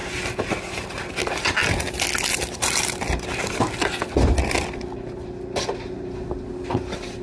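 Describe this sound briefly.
Plastic grocery bag rustling and crinkling close to the phone's microphone, with scattered knocks and bumps as the phone is handled.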